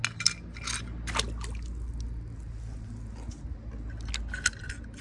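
Toy cars being handled: scattered light clicks and short scrapes of plastic and metal, over a steady low hum.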